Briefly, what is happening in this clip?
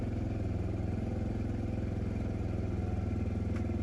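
Small single-cylinder air-cooled gasoline engine of a long-tail boat motor running steadily while the boat is under way.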